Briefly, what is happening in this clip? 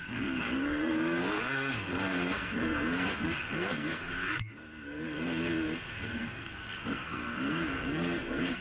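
Dirt bike engine revving up and down over and over as the rider rolls the throttle on and off and shifts.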